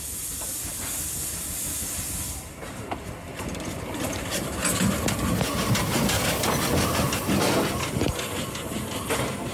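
Vale of Rheidol narrow-gauge steam locomotive No. 7, a 2-6-2 tank engine, hissing steam steadily until the hiss stops about two seconds in. It then runs slowly past close by with a run of sharp metallic clanks and knocks from its motion and the rail joints, loudest about halfway through, and fades as it moves off.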